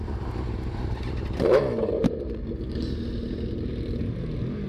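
Sport motorcycle engines idling at a standstill, with a brief louder burst about one and a half seconds in and a sharp click just after it.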